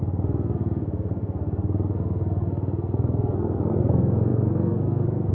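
Motorcycle engine running at low speed as the bike rolls slowly, a steady rapid putter that swells a little about three and a half seconds in.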